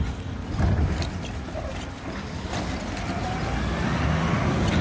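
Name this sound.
garbage truck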